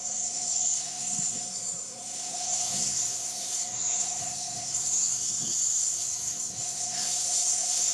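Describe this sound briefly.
Blade 450X electric RC helicopter flying aerobatics: a steady high whine from its motor and rotors over whooshing blade noise.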